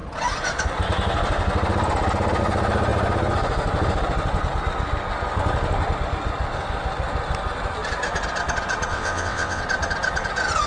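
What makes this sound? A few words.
motorcycle engine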